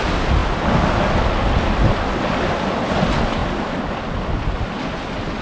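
Sea waves breaking and washing up a shingle beach, with wind buffeting the microphone in gusty low rumbles.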